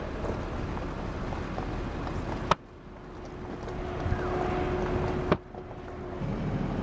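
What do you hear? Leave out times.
Vehicle engines idling and running in stopped highway traffic, with an even outdoor noise behind them. The sound changes abruptly at a few edit cuts.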